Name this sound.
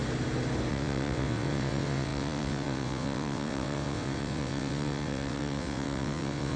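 locomotive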